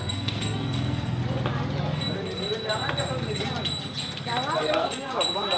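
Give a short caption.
Busy lane ambience.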